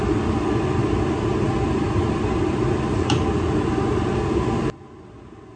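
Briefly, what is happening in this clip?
A steady low hum and rumble of kitchen machine noise.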